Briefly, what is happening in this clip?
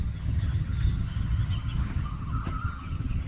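A steady, high-pitched chorus of insects, with a low rumble under it and a few faint short chirps.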